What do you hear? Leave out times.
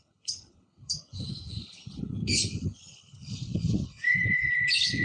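Male Fischer's lovebird calling: a few short sharp chirps.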